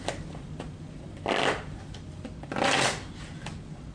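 A tarot deck being shuffled by hand: two short swishing bursts of cards about a second and a half apart, with a few light clicks of cards between them.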